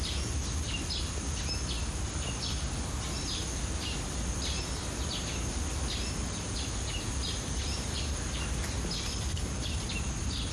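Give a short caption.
Outdoor ambience.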